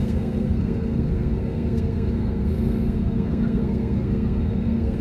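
Jet airliner's engines running at taxi power, heard from inside the cabin: a steady low rumble with a constant drone.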